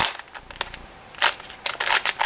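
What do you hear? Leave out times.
A 3x3 Rubik's cube being turned fast by hand in a speedsolve: rapid plastic clicking and clacking of the layers.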